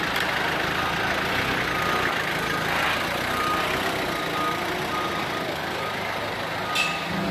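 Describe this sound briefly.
Hyster forklift engine running under load, with a steady low rumble that rises at times as it drives. Several sharp clunks and knocks ring out.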